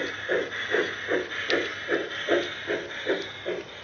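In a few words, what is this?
model steam locomotive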